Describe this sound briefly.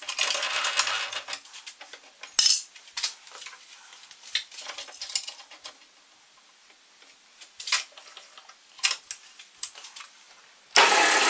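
Scattered clicks and a short scrape of tools being handled.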